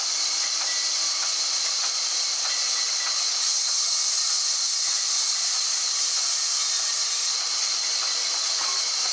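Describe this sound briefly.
Sawmill band saw running and cutting lengthwise through a log, a loud, steady, high-pitched noise of the blade in the wood.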